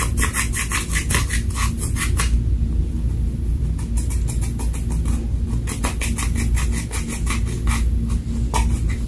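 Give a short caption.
A metal-tipped dotting tool scraping and crumbling pressed eyeshadow powder in its palette pans.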